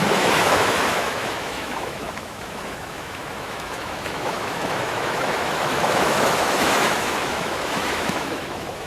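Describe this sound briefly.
Ocean surf breaking on a sandy beach.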